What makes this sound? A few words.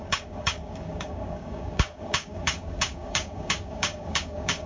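hammer on anvil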